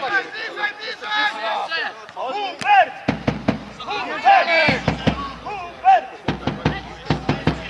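Players' shouts and calls carrying across an outdoor football pitch, several voices overlapping, with scattered sharp knocks. From about three seconds in, low rumbles of wind buffet the microphone in bursts.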